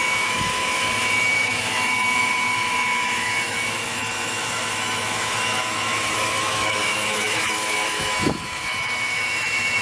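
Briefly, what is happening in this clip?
Radio-controlled scale EC135 model helicopter (Vario kit) flying low over grass, its motor and rotors giving a steady high whine with a whirring rotor wash.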